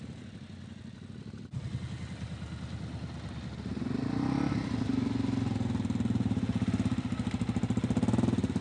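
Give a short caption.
Loaded dual-sport motorcycles riding past one after another on a dirt forest track, their engines revving and growing louder as each comes close and goes by. Two main pass-bys.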